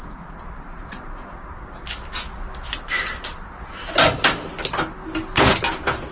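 A few short, sharp knocks and clunks at irregular spacing, the loudest one near the end.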